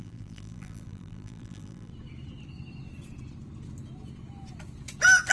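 A rooster starts crowing about five seconds in: loud, in broken rising-and-falling syllables, the opening of a cock-a-doodle-doo. Before it there is only a steady low background noise.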